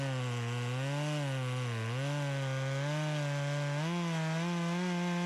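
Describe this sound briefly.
Chainsaw cutting through a maple log, the engine pitch wavering as it works under load.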